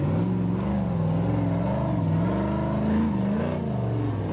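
Nissan GQ Patrol winch truck's engine revving up and down over and over, the revs rising and falling about once a second as it claws up a steep dirt wall under load.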